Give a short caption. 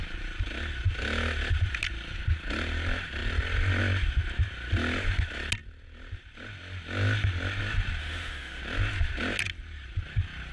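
KTM 350 EXC-F four-stroke single-cylinder enduro bike ridden through forest single track.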